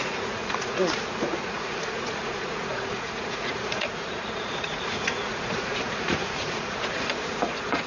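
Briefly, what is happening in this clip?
Honeybees buzzing at the hives in a steady, continuous hum, with a few sharp clicks scattered through it.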